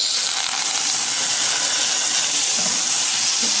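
A pat of butter sizzling steadily as it melts and foams in a hot stainless steel frying pan.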